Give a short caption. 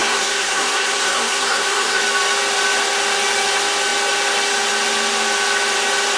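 A steady drone made of several fixed tones, like a small motor or fan running.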